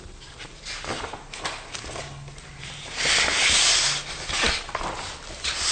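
Pages of a large hardcover book being turned by hand: paper rustling and sliding, with the longest swish of a page about three seconds in and a few light taps from handling the book.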